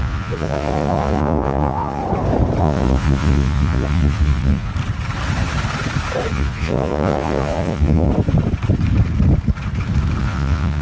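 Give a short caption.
Wind rushing over the microphone of a skier's handheld camera, with the hiss of skis sliding on groomed snow, growing louder as the run picks up speed, with gusty rumbling surges.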